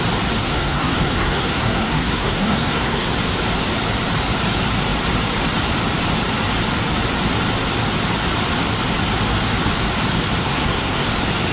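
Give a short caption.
Steady cabin noise of an MD-80 airliner in descent: the even rush of air past the fuselage over the hum of its rear-mounted Pratt & Whitney JT8D engines.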